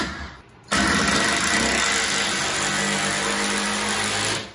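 Cordless drill driving a screw through the door jamb into the framing. A brief run ends right at the start, then after a short pause the drill runs steadily for about three and a half seconds and winds down near the end.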